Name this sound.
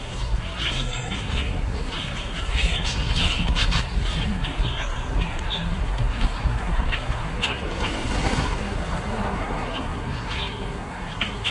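blackbird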